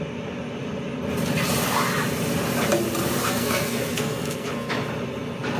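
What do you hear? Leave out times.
Thin crepe batter sizzling in a hot black steel pan greased with clarified butter as it is swirled to coat the pan.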